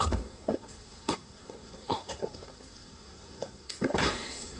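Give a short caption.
Close-up eating and drinking sounds: sips of water from a glass, wet mouth clicks and light knocks of glass and tableware.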